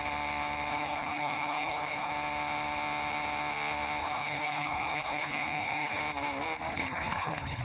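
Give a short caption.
Honda Twister 250's single-cylinder four-stroke engine running hard at a steady pitch.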